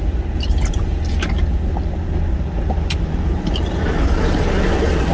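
A man gulping water from a plastic water bottle, with a few sharp clicks from the bottle, over a steady low rumble. A rushing noise near the end comes as he lowers the bottle.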